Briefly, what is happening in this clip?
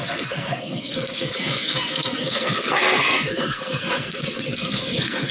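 Thin bamboo strips rustling and clicking against each other as they are woven by hand into a shrimp trap.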